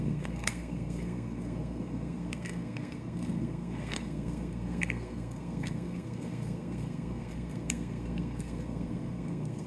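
Silicone spatula pressing cooked mushrooms against a stainless-steel mesh strainer, squeezing the sauce out of them: soft squishing and scraping with scattered light clicks, the sharpest about half a second in, over a steady low hum.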